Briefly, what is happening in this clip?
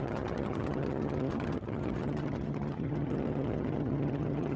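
Wind buffeting the microphone of a moving motorcycle, over the steady run of its engine. It is loud and continuous.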